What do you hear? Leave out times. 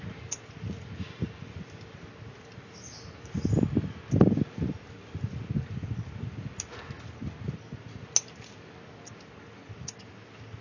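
Hand pruning shears snipping small twigs and leaves off a Ficus bonsai: a scatter of sharp, short metallic clicks. Louder low bumps and rustling come in bursts where the tree's branches are handled.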